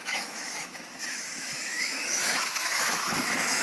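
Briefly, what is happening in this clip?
Radio-controlled off-road cars running on a dirt track: a high motor whine rising and falling over the hiss of tyres on loose dirt.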